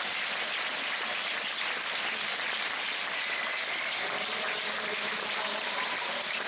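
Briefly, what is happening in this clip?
Spectators applauding and cheering steadily.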